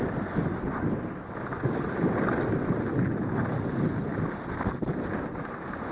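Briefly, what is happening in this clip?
Wind rushing over the microphone of a skier's head-mounted camera, mixed with skis sliding and scraping over hard-packed groomed snow. The noise is steady but rises and falls unevenly.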